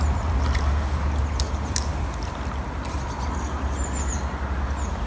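Outdoor ambience with a steady low rumble and a few faint clicks, and short high chirps of a small bird about four seconds in.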